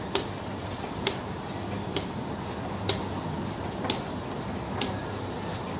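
Seven light clicks about a second apart, slightly uneven in spacing: a modded spinning pen knocking against the fingers as it is popped up and caught again and again in a repeated pop spin.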